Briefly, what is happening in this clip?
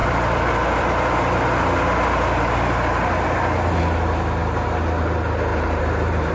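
An engine running steadily.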